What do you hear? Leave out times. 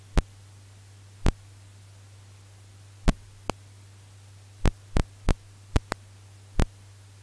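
Computer mouse clicks, about twenty sharp, irregular clicks as the mouse button is pressed repeatedly to draw, over a steady low hum.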